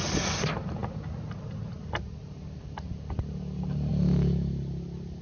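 A motor vehicle passing on the road: a low engine hum that swells about three and a half seconds in, peaks, and fades toward the end. Before it, a rush of wind-like noise stops suddenly about half a second in, with a few light clicks.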